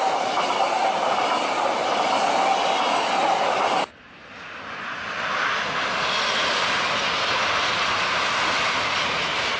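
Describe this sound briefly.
TGV high-speed trains passing at speed: a steady rush of wheels and air.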